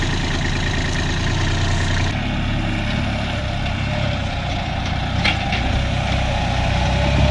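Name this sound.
tractor engine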